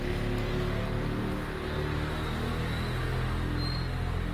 Chenggong St., Emei Township - small village
Small village, Small village market area, traffic sound, Binaural recordings, Sony PCM D100+ Soundman OKM II